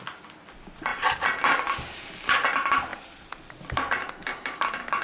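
Cookware and utensils clinking and clattering: a string of light knocks and clinks, some briefly ringing, as pots and dishes are handled.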